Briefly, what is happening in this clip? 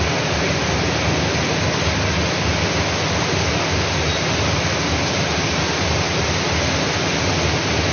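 Heavy rain pouring down: a steady, even rushing hiss with no separate drops or other events.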